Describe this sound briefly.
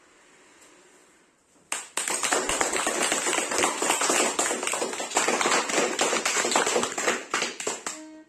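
Applause.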